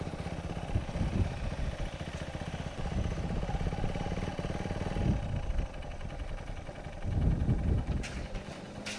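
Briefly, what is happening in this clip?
Motorcycle on the move with heavy wind noise on the microphone.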